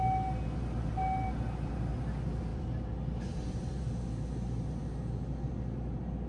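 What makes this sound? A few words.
train door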